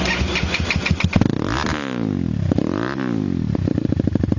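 Crossfire RM 250 dirt bike engine revved through its aftermarket exhaust. It opens with a quick run of sharp pops, blips up and drops back twice, then settles to an even, pulsing idle.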